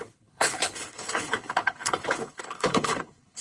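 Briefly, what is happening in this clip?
Hand tools clinking and rattling as they are dug out of the top tray of a steel Kennedy tool box and set down on a workbench.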